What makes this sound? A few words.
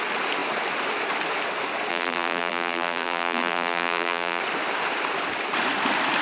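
river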